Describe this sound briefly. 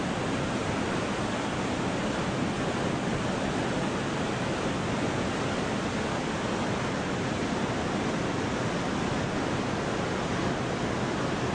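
Box Canyon Falls pouring into its rock pool.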